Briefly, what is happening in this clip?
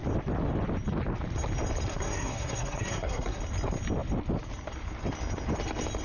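Gravel bike riding over a rutted, rocky dirt road: wide knobby tyres crunching on loose gravel, with a constant clatter of knocks and rattles as the steel frame and fittings jolt over stones and ruts, over a steady low rumble.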